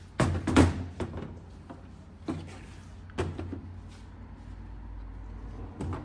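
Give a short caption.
Irregular hard knocks and clicks of parts and tools being handled and set down.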